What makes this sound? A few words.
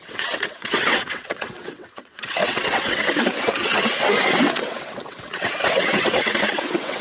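ice auger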